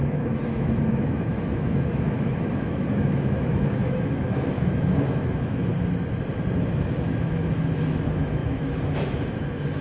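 Hokutetsu 03 series electric train pulling into an underground station platform: a steady rumble with a hum of several held tones, and a few sharp clicks in the last few seconds.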